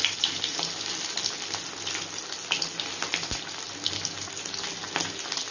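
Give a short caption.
Fish pieces coated in semolina (rava), cornflour and maida shallow-frying in hot oil in a kadai.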